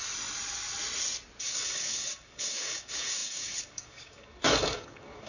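Aerosol cooking-spray can hissing in several bursts of about a second each as it is sprayed into a frying pan, followed about a second later by one sharp knock.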